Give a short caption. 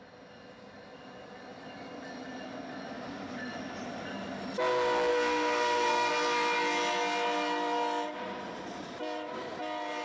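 Norfolk Southern diesel freight locomotive approaching with a rumble that grows steadily louder.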